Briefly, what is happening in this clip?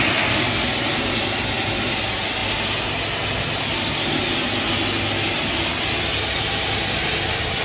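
Pressure washer wand spraying a high-pressure jet of water against the side and wheels of an enclosed cargo trailer.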